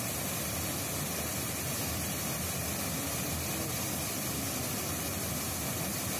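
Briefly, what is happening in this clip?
Muddy floodwater pouring over an eroded earth bank into a churning channel, rushing with a steady, even noise.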